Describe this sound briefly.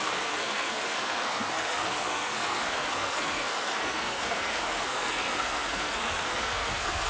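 Waterfall's water rushing steadily in an even, unbroken hiss.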